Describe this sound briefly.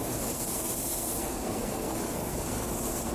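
Steady rumble and hum of a Kintetsu electric train.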